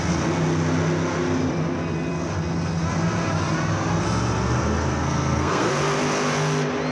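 Monster truck's supercharged V8 engine revving hard through two-wheel tricks; the engine note shifts, partly rising, about five and a half seconds in.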